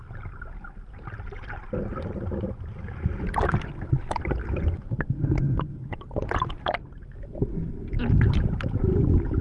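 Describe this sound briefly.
Muffled underwater noise picked up by a camera in its housing, with irregular gurgling bursts, loudest about a quarter to half way through, and scattered sharp clicks.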